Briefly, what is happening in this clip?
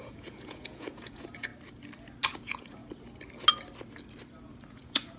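A person chewing a mouthful of noodles.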